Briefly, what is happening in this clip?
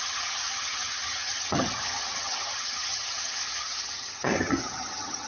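Sliced mushrooms sizzling in hot olive oil in a skillet while being stirred with a wooden spoon.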